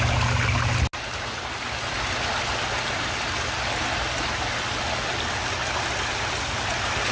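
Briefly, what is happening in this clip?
Pondless waterfall's water running and splashing steadily down a rocky stream bed.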